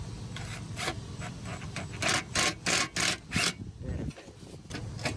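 Cordless impact driver driving screws through the base collar of a metal turbine roof vent, in a run of short bursts about three a second around the middle, over a low steady rumble.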